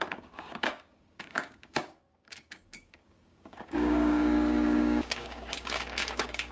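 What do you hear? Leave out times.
A few clicks as a capsule is loaded.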